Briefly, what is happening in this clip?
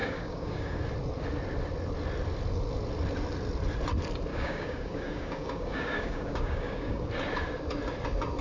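A 700c single-speed bicycle rolling along an asphalt street: steady tyre and riding noise, with a few sharp knocks and rattles from the bike over cracks in the road.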